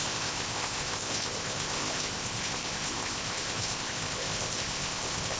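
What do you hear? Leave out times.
Steady rain falling on garden foliage, with many single drops tapping on the leaves.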